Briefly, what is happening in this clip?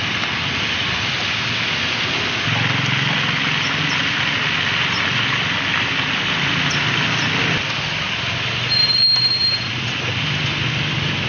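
Chicken pieces deep-frying in large pots of hot oil, a steady sizzle, with street traffic running underneath.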